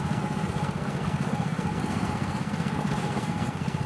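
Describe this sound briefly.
Go-kart engines running with a steady small-engine drone.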